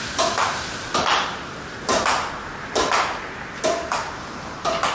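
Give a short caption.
Badminton racket striking a shuttlecock over and over in a steady solo rally against a wall.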